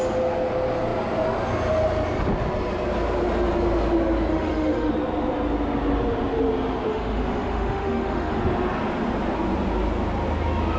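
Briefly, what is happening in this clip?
MTR Disneyland Resort Line electric train pulling in alongside the platform and slowing.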